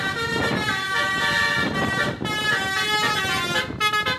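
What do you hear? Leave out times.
A tour bus's basuri multi-tone telolet horn playing a fast tune of shifting horn notes over engine and traffic rumble.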